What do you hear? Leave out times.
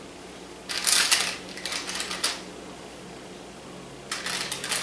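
Paper liner in an air fryer basket crinkling and rustling, with small clicks, as stuffed jalapeno poppers are set in and leaned against each other.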